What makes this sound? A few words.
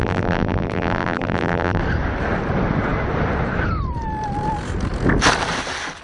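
model airplane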